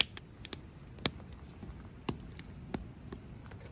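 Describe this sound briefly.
Cord being wrapped and pulled around a bundle of wooden poles, a soft rustling with light scrapes and taps.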